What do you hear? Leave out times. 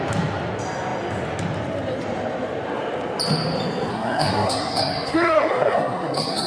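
Basketball being dribbled on a hardwood gym floor during a game, with repeated bounces, short squeaks from sneakers, and voices from players and spectators echoing in the large hall.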